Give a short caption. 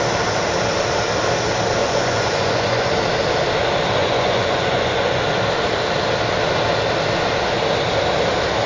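Steady in-cabin noise of a car driving on a snow-covered street.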